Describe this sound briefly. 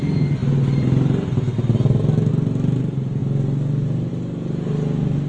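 Street traffic.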